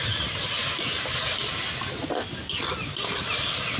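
Spatula stirring and scraping a thick mustard-poppy paste in a metal kadai as it sizzles in oil. There are a few scraping strokes and a sharp clink of the spatula on the pan about three seconds in.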